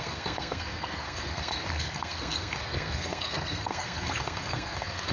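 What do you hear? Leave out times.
Horse-drawn carriage: a horse's hooves clip-clopping in an uneven rhythm of sharp knocks over a steady low rumble.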